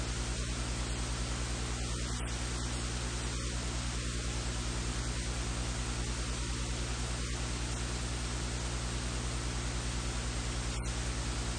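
Steady hiss with a low electrical hum, the noise of the recording chain itself, unchanging throughout and covering any quiet kitchen sounds.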